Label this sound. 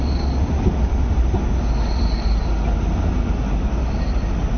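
light rail train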